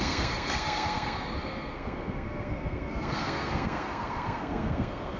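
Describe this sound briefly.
Enshu Railway electric train pulling away.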